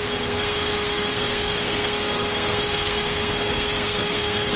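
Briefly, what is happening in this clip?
Steady in-flight cabin noise of a Piper PA-28 light aircraft in cruise: an even hiss with a few steady hum tones underneath, unchanging in level and pitch.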